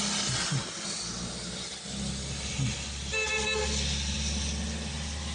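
Car passing on a wet road with a steady low engine rumble, and a car horn giving a few quick short toots just past halfway.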